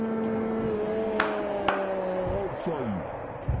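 A man's voice holding one long steady note, stepping up slightly about a second in, then sliding down in pitch about three seconds in. Two sharp clicks, like claps, fall in the middle of it.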